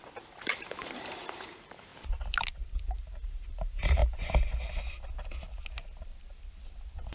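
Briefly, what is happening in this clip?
Stream water splashing as a hand and camera go under the surface to release a brook trout.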